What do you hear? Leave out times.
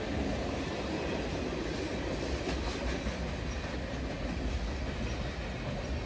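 Freight cars (tank cars, covered hoppers and refrigerated boxcars) rolling past close by: a steady rumble of wheels on rail.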